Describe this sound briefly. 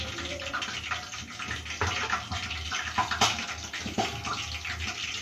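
A hand mixing flour with milk and oil into a dough in a stainless steel bowl: continuous wet squishing and rubbing, with occasional light knocks against the steel, over a low steady hum.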